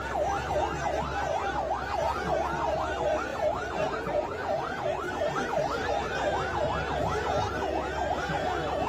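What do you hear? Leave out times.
A fast warbling siren sounds on and on over the noise of a dense crowd.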